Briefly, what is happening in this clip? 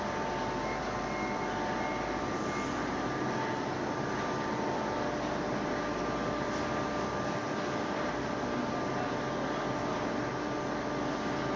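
Toyota forklift running as it drives with a bin of grapes, over a steady mechanical hum.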